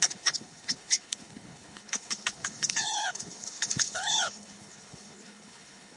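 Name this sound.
monkey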